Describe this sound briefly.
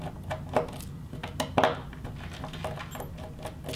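Irregular small clicks and taps of a Phillips screwdriver backing screws out of a laptop display hinge, with light knocks of the metal hinge against the plastic back cover.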